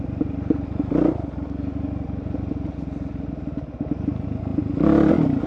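Dirt bike engine running steadily while riding over a gravel road, with loose rattling clatter from the bike and stones. About four and a half seconds in there is a louder rush for under a second.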